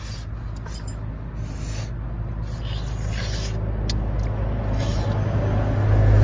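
Low rumble of highway traffic on the bridge overhead, growing steadily louder as a vehicle approaches, with short scratchy scraping noises now and then.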